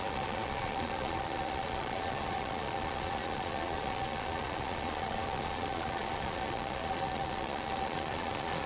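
HP L28500 latex roll-to-roll inkjet printer running while it prints: a steady mechanical whir and hiss with a constant humming tone.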